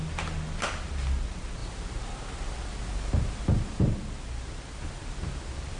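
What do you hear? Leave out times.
Citroën C3 steel door panel struck with a tool to dent it on purpose.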